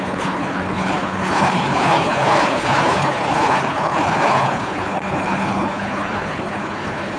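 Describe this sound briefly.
Street traffic with heavy vehicle engines running steadily, a low engine hum under general road noise.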